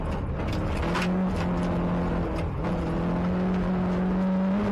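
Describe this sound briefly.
Group A rally car engine under hard load, heard loud from inside the cabin: the revs climb and drop again and again as the driver shifts up and down through the gears. Road and gravel noise underneath, with a few sharp clatters.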